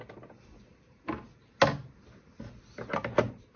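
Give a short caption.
Hard plastic parts of a Mickey Mouse fun house toy playset being handled: scattered clicks, taps and short scrapes as pieces are turned and figures set in place.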